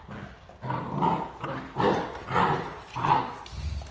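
Great Danes at rough play, giving a series of short play growls and barks, four or five in quick succession starting about a second in.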